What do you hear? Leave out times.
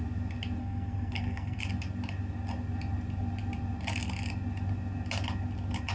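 Hand-turned 2x2 plastic puzzle cube clicking and clacking irregularly as its faces are twisted through a move sequence: the corner-swapping algorithm of the last solving stage. A steady low hum sits underneath.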